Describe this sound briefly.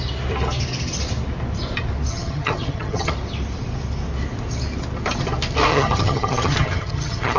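Puppies eating from a metal plate.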